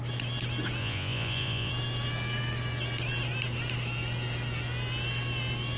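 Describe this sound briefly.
Small electric precision screwdriver whining as it works at the tiny Phillips screws of a DJI Phantom 3 gimbal's yaw motor shell.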